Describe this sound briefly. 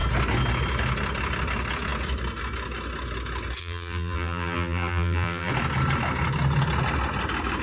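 Daewoo GDW6120HG bus reversing: its reverse warning beeper sounds in even, rapid beeps over the engine running, with a few short sharp hisses of air.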